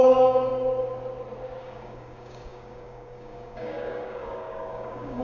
Jeux acoustiques dans une usine désaffectée